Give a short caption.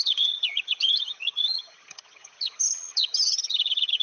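European robin singing.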